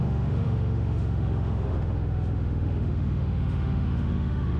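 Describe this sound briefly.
2014 Harley-Davidson Street Glide Special's Twin Cam V-twin engine running.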